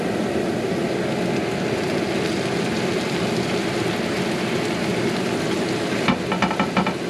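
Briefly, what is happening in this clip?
Frying pan of onions sizzling steadily as black beans are added.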